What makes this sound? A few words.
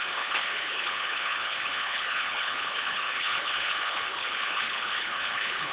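room tone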